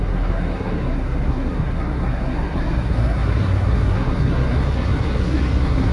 Street sounds recorded from the window sill on the second floor.
France métropolitaine, France, 28 August 2021